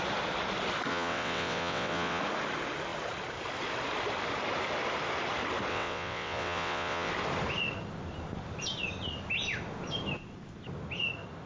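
Small waves washing steadily onto a sandy, rocky shore. About seven and a half seconds in, the wash gives way to birds chirping: short calls sweeping downward, repeated several times.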